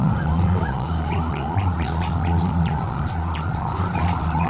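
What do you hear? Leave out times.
Pond water sloshing and gurgling as a stick is worked among submerged branches to free a snagged, hooked fish.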